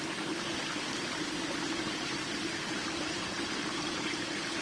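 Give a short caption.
Steady rushing of running water, like a stream or brook.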